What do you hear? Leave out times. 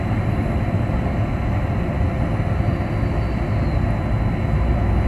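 Siemens Taurus electric locomotive standing with its pantograph up, its cooling fans and power equipment running with a steady hum and a few faint steady high tones.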